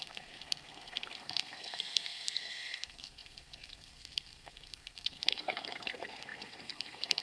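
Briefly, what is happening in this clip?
Scuba regulator breathing heard underwater.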